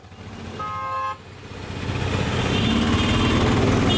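Dense street traffic: a vehicle horn honks once briefly about a second in, then engine noise from the surrounding motorbikes and cars swells and grows steadily louder, with a higher-pitched horn sounding near the end.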